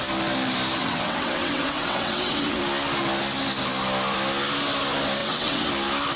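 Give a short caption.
Honda 750-powered reverse trike rat rod doing burnout donuts: the engine revs hard, its pitch wavering up and down throughout, over the steady hiss of the rear tyre spinning on the pavement.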